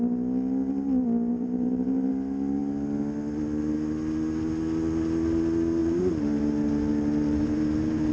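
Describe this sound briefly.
Honda CB500 racing motorcycle's parallel-twin engine heard from onboard at full effort.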